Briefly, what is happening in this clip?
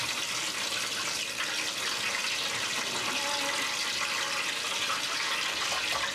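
Whole garlic cloves frying in hot oil in a wok: a steady sizzling hiss as the garlic infuses the oil.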